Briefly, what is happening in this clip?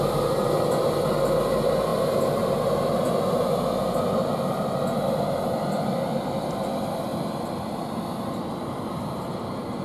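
Class 91 electric locomotive of an InterCity 225 pulling slowly out of the station past the platform, a steady electric whine over rumbling wheels.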